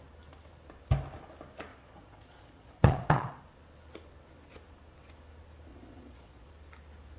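Hands working with a tape runner and small paper cut-outs on a scrapbook page: light clicks and paper rustles, with two louder knocks, about half a second in and about two and a half seconds in.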